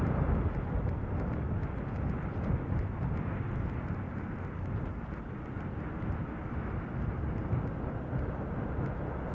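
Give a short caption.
Yamaha Sniper 150 motorcycle ridden at speed: a steady rush of wind and engine noise.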